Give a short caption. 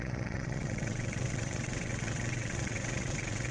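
A vehicle engine idling steadily, with an even low rumble.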